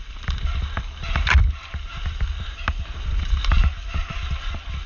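Mountain bike on a rough, rocky trail: a steady stream of rattles and clicks from the chain and frame over a low rumble, with one sharp clunk about one and a half seconds in.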